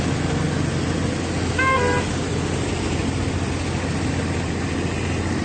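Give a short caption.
Tractor diesel engine running steadily, driving a hydraulic wood splitter's pump through the PTO shaft.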